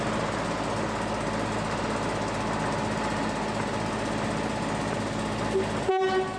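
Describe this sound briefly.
Miniature-railway diesel locomotives running steadily as they pass.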